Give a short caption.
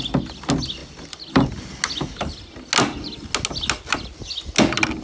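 Old, brittle plastic escape-hatch frame cracking and snapping as it is pried up off a school bus roof: an irregular run of sharp cracks and knocks. The aged plastic is breaking away in small pieces instead of coming up whole.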